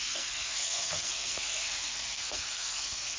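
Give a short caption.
Vermilion rockfish fillets sizzling and frying in hot fat in a skillet.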